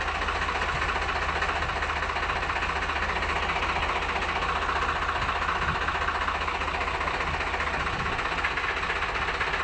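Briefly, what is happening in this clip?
Farmtrac 60 tractor's diesel engine running steadily, loud and close.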